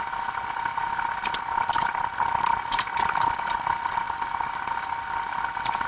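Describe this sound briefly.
A steady high-pitched hum with scattered sharp clicks and knocks.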